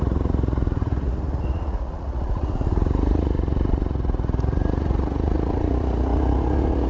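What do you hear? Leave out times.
Motorcycle engine running at riding speed, a steady low rumble with wind rush, its pitch shifting now and then.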